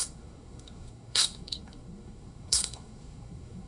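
Wera 8001A Zyklop Mini 1 bit ratchet clicking in three short bursts, about a second and a half apart, its pawl ticking as the head is worked by hand.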